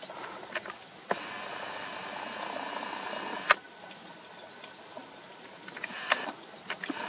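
Camera zoom lens motor whirring steadily for about two and a half seconds as the lens zooms in, stopping with a sharp click. A few light clicks of the camera being handled come before and after it.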